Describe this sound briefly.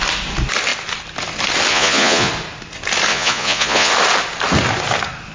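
Brown kraft packing paper being pulled from a cardboard box, crumpling and rustling in repeated irregular bursts.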